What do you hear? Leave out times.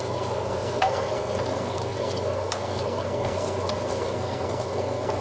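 Chicken meatballs sizzling steadily as they fry in oil in a nonstick frying pan, with scattered clicks and scrapes from a wooden spatula stirring them.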